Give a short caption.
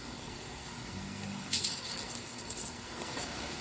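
Light metallic clicks and clinks of a feeler gauge and steel square being handled against a machined cast-iron face while checking it for square.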